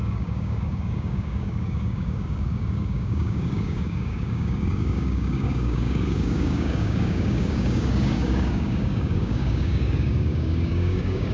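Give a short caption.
Many motorcycle engines running as a column of motorcycles pulls away one after another.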